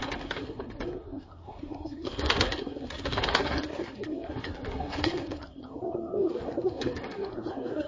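Many domestic pigeons cooing together in a small enclosed loft, a continuous wavering murmur, with wing flaps from birds fluttering between the perches several times.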